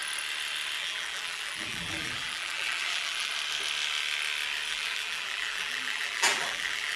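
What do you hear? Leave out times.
Cordless electric pet clipper running steadily as it trims a puppy's coat.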